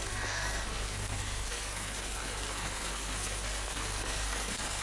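Steady, even hiss with a faint low hum beneath it.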